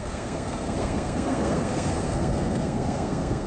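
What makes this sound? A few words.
ocean waves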